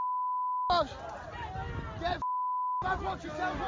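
Two censor bleeps, each a steady pure tone lasting well under a second, one near the start and one about two and a half seconds in, blanking out the audio of a crowd of men shouting in the street. The bleeps mask swearing in the footage.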